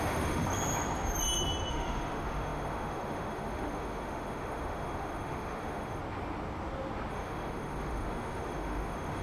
körnerstr., ubahn / subway - 1st floor below street level
subway, friday night